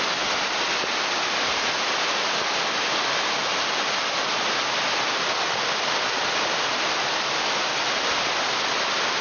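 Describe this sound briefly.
Mountain brook cascade: water falling steadily and loudly over steep rock ledges in an even, unbroken rush. This is Beaver Brook's cascades.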